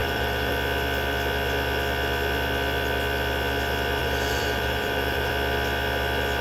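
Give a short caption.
Mini benchtop centrifuge running at a steady speed: a constant motor hum with several steady whining tones. It is spinning small tubes of cow blood to separate it into its components.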